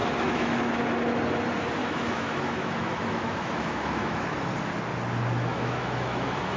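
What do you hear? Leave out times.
City road traffic.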